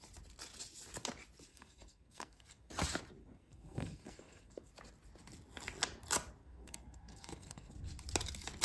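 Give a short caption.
Paper rustling and tearing as a handmade folded-paper packet is opened and handled, with scattered crinkles and a few sharper crackles.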